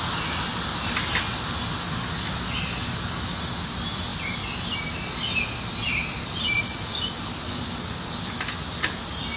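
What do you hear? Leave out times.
Outdoor ambience: birds chirping and a steady high insect drone over a low background rumble.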